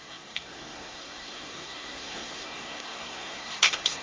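Low handling and rustling noise over a faint steady hum, with a small click about half a second in and a couple of loud knocks near the end, as the camera is picked up and moved around.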